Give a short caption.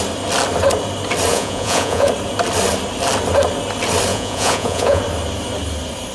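Graef automatic meat slicer running, its carriage driving back and forth to cut cured ham onto a rotating plate.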